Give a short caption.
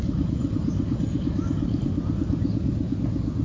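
A steady low rumble, with no other sound standing out.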